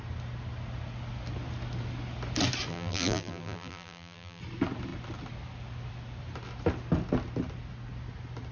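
Cordless power driver driving a screw into the metal turbine cabinet in two short bursts, followed by a few light clicks and knocks as parts and tools are handled on the bench.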